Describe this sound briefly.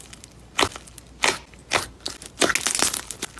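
Fingers poking, squeezing and pressing slime, making crisp clicks and pops.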